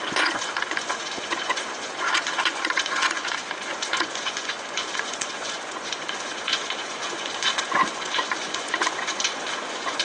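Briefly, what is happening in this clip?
Underwater ambience over a rocky reef: a steady, dense crackle with scattered sharp clicks and pops throughout.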